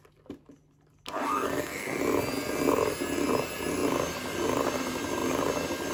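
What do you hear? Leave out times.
Kenwood Chefette electric hand mixer beating batter in a stainless steel bowl, run in two bursts. Each starts with a rising whine and winds down as it stops.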